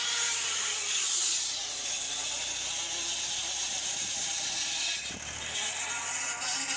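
Tractor-powered saw bench cutting along a log while the tractor engine runs steadily under load. The harsh high cutting noise is strongest at first and drops away shortly before the end.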